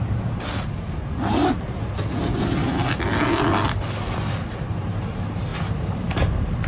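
Handling a Quran in a zippered leather cover: rubbing and scraping as it is slid off a book stand and laid on a desk, and its zipper being drawn open. There is one sharp knock near the end, and a low steady hum runs underneath.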